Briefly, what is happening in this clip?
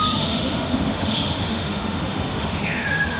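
Steady outdoor background noise with a low hum and a high, even drone.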